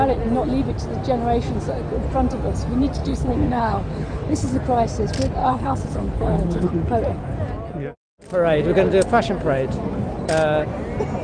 Regent St, Marylebone, London, UK - Extinction Rebellion: Protesters asked Why are you taking part?
Extinction rebels answering the question as to why they were here.
16 April 2019, ~19:00